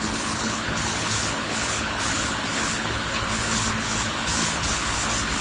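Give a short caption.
Aerosol spray paint cans hissing in repeated bursts as blue paint is sprayed onto a bike's forks and frame, over a steady low hum.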